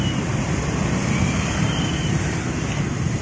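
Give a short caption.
Road traffic at a level crossing: motorcycles and cars running and pulling across the tracks, with wind on the microphone.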